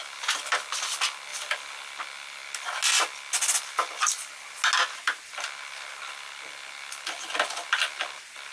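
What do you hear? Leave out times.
Hand-work noises on a pine frame: scattered clicks and taps of a hex key turning a bolt in a threaded insert, and the frame being knocked and handled, with a few sharper knocks.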